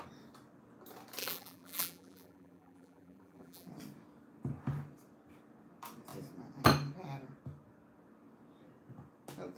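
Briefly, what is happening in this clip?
Scattered clicks and knocks of a plastic onion-powder container being handled and opened at a kitchen table.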